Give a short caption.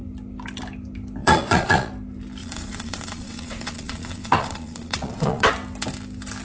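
Silicone spatula stirring a drink in a glass blender jug.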